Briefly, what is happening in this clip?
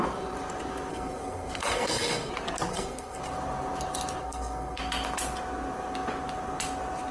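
Plastic parts of a Skymarks model airliner clicking and rattling as the tail and wing pieces are pushed and snapped into the fuselage.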